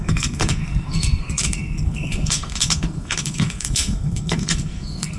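Wood campfire crackling, with irregular sharp pops several times a second, and a few short bird chirps in the background.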